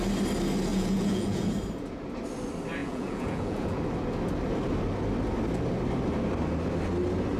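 Streetcar heard from inside its cabin while running along the track: a steady rumble of wheels on rail with a low hum that stops about two seconds in and comes back near the end.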